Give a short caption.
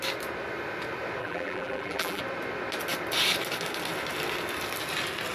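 Steady hum of the MultiPro MIG-MMA/TIG 160A-SC inverter welder's cooling fan.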